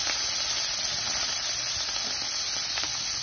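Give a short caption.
Small turmeric-and-chili-coated puti and tangra fish frying in hot oil in an iron karai.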